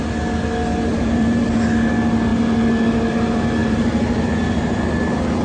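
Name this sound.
fire truck engine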